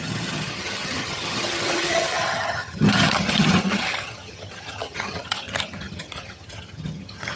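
Hands rustling and crinkling a coarse burlap (jute) drawstring pouch as they loosen its drawstring. The rustling starts suddenly about three seconds in, then tapers off into scattered small rustles.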